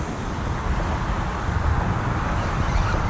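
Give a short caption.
Wind buffeting the microphone, a steady low rumble throughout.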